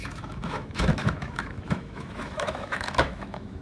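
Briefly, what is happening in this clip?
Cardboard paint-set box being handled and opened: scattered scrapes, rustles and light knocks.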